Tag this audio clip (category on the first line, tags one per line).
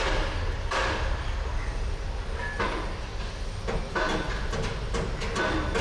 Soundscapes > Urban
afternoon
city
construction
crows
decay
drill
hammer
jackhammer
outdoor
residential
reverb
urban